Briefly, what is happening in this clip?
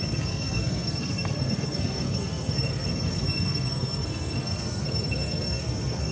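Steady low rumble of wind buffeting the microphone outdoors, with a thin, steady high-pitched whine running over it.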